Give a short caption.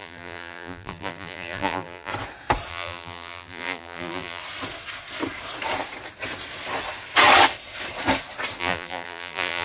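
Scattered light scrapes, rustles and small knocks, with two short louder rasping noises.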